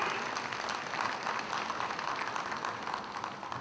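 Audience applauding in a large hall, a dense patter of many hands clapping that dies away toward the end, the applause that greets a point just awarded by the referees' flags in a kendo bout.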